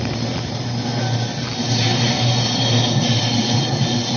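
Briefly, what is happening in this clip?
Empty container flat wagons of a freight train rolling past on curved track: a steady low hum and rolling noise, with thin high wheel squeal held throughout.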